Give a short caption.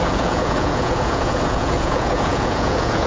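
Lottery draw machines running: a loud, steady blower-like rush of air with the numbered balls rattling around inside the clear chambers as the drawing gets under way.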